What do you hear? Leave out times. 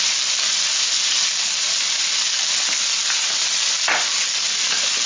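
A chef's knife chops a green onion on a wooden cutting board.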